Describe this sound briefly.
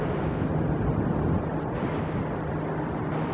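Steady seaside outdoor ambience.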